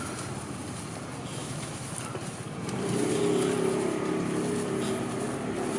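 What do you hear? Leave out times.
Engines of small vehicles passing close by in a narrow street.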